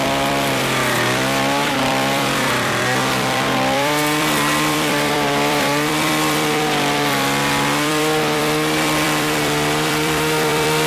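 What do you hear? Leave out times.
BCH 400T petrol brush cutter running at working revs while its trimmer head cuts grass.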